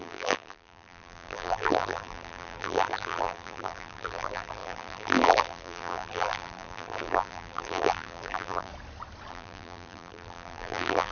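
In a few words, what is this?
water lapping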